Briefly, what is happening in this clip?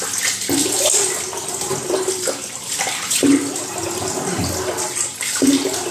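Water running from a bathroom sink tap, with irregular splashes as the face is rinsed after a shave.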